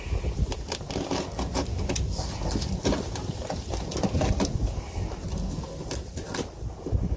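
Hands opening a long cardboard box: scattered irregular taps, scrapes and rustles of the cardboard.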